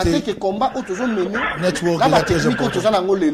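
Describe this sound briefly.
Speech only: a man talking continuously, his voice rising and falling widely in pitch.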